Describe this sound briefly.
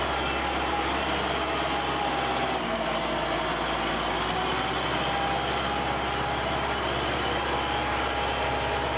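Kubota tractor's diesel engine working steadily under load as its winged Arctic poly plow pushes a large pile of wet, heavy snow, the engine note shifting a couple of times along the way.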